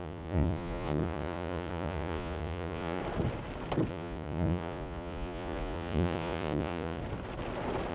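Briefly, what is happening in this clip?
Heavy rain drumming on a car's roof and body, heard from inside the cabin, with a steady hiss and several sharp knocks from harder hits.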